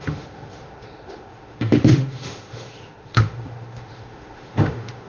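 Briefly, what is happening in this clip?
Ring-pull Spam can being opened by hand: sharp clicks and knocks as the tab is lifted and the seal breaks, a scraping tear as the metal lid is peeled back.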